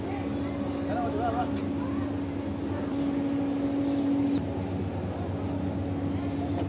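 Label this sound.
machine hum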